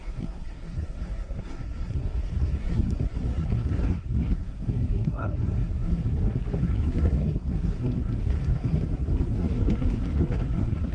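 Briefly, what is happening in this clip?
Wind buffeting a mountain bike's action-camera microphone over the rumble and rattle of tyres rolling down a dirt trail.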